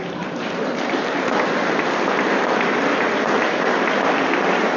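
Large seated audience applauding, the clapping swelling over the first second or so and then holding steady.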